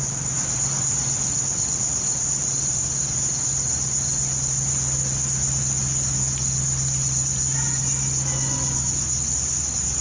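Steady, high-pitched chorus of insects, an unbroken shrill drone, over a steady low hum.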